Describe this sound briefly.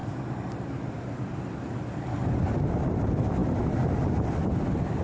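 Packaged heat pump running in cooling mode: a steady rush of air from the condenser fan blowing out through the top grille.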